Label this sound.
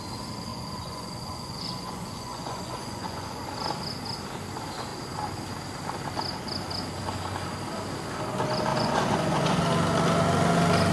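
cricket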